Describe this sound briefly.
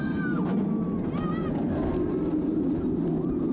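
Montu inverted roller coaster train climbing its chain lift hill.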